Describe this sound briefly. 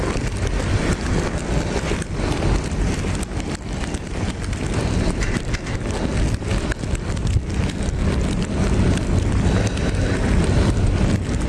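Steady, loud rushing noise of wind and falling snow on the microphone of a bicycle rider.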